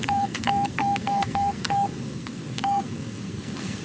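Mobile phone keypad beeping as a number is dialled: seven short beeps at one pitch, each with a faint key click. Six come in quick succession, then one more after a pause of about a second.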